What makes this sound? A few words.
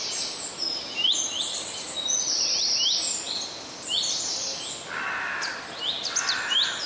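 bird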